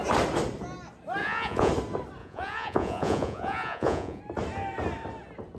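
Repeated thuds of bodies striking in a wrestling ring during a corner exchange, about a second apart, with loud shouting voices after each impact.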